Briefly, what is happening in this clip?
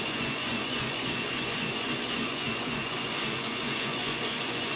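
Countertop jug blender running at full speed, blending bananas and milk into a drink: a loud, steady motor noise with a high tone that wavers slightly.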